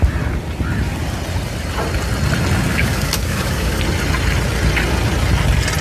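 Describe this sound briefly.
Calm sea water lapping at the shore, with wind rumbling on a Google Pixel 4a's built-in microphone.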